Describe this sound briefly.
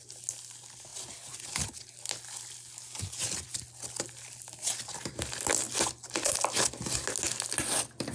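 Hands kneading and squeezing blue slime.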